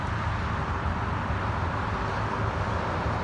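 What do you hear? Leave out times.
Toyota GR Supra idling, a steady low exhaust hum.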